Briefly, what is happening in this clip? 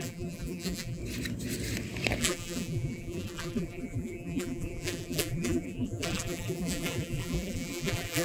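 Green-cheeked conure chewing and tugging at a plastic zipper on a cloth garment: faint, irregular clicks and crunches.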